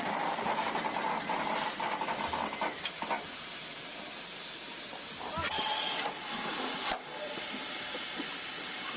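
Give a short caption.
Steam hissing from Caledonian Railway 0-6-0 goods engine No. 828 as it draws into the station and stands, steam escaping from around its cylinders.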